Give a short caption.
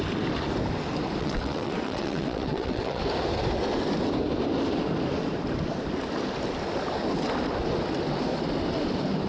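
Sea waves washing on the shore, with wind buffeting the microphone; a steady rushing that swells and eases.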